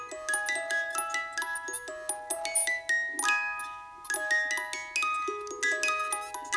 Popocatepetl - Lolas Spieluhr
die geheimnisvolle zeitmanipulation der spieluhren